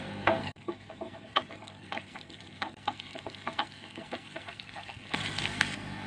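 Wooden spatula stirring chopped garlic, ginger and green chillies in hot oil in a non-stick frying pan: sizzling frying with many short scattered taps and scrapes of the spatula on the pan.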